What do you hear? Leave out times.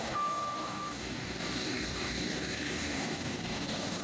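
JCB wheel loader's diesel engine running steadily.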